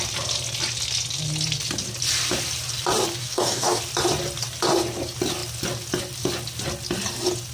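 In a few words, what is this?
frying food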